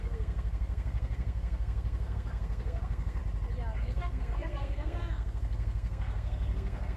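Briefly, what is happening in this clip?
A boat's engine running with a steady low rumble, with people's voices talking over it at times.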